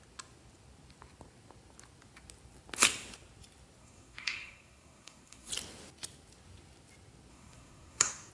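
Thick pink slime being worked out of a soft plastic crown-shaped mould and handled: four short sticky peeling, squishing sounds, the loudest about two and a half seconds in, with small clicks between them. The last comes near the end, as the slime is pressed into a tray of white slime.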